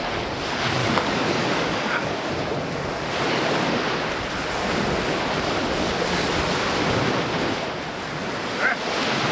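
Choppy lake waves washing against the shore, swelling and easing, with wind buffeting the microphone. A short, sharp sound stands out near the end.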